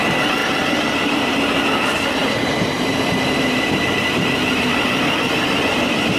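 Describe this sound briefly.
Thameslink Class 700 electric multiple unit running through the station.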